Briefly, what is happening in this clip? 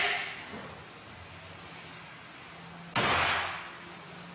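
Wooden staff (bō) and wooden sword clacking together in a paired kata.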